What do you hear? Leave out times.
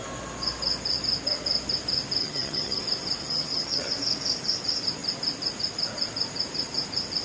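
Male crickets giving their mating call.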